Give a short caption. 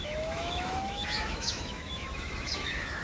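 Small birds chirping and twittering.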